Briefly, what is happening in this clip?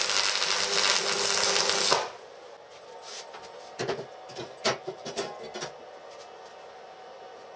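Stick-welding arc from a homemade microwave-oven-transformer AC welder crackling and sizzling steadily over a low hum, breaking off briefly a few times as the electrode is re-struck.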